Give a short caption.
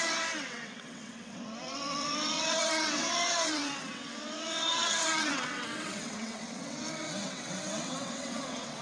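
Several large-scale RC touring cars' small two-stroke petrol engines racing, revving up and down through the corners so their pitch keeps rising and falling.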